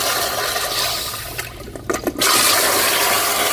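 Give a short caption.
Wall-hung toilet flushing: loud rushing and swirling water.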